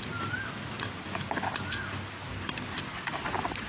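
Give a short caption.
A knife clicking and scraping as it peels and cuts a small green fruit.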